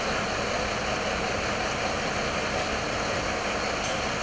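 Fire engine's diesel engine running steadily at idle close by, a constant even rumble and hiss.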